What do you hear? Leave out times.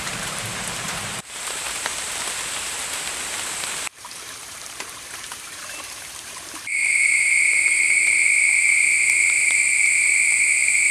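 Steady rain falling in rainforest.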